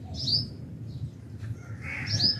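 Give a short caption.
Birds chirping.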